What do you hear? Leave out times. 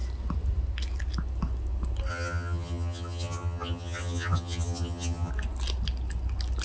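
Puppy chewing and biting on a piece of raw chicken held in a hand, with many irregular small clicks and crunches throughout.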